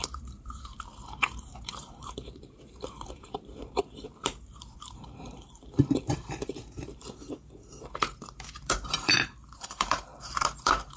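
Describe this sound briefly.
A person biting and chewing crunchy balls of Georgia White clay with sharp crunches.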